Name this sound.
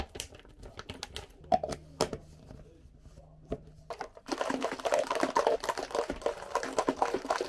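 wrapper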